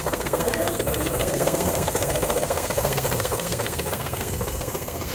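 Coal-fired gauge 1 live-steam locomotive running past close by, chuffing in a rapid, even beat. It is loudest about one and a half seconds in and fades a little as it moves away.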